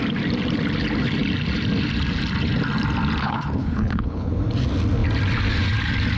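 Running water, breaking off briefly a little past three and a half seconds in, then running again.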